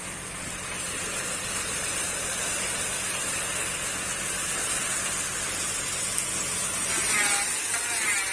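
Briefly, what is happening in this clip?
A heavy engine running steadily at idle.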